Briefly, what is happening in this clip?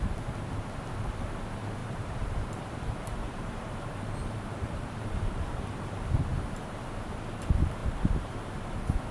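Steady, fairly loud hiss of background noise.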